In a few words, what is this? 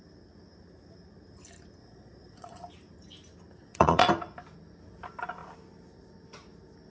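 liquid pouring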